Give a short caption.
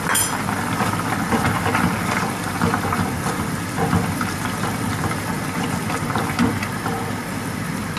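A pot of Korean spicy chicken stew bubbling quietly on a gas stove, with a handful of short knocks and clatters as potato chunks and minced garlic are dropped into the pot.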